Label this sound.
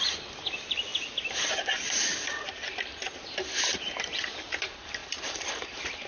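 aluminium foil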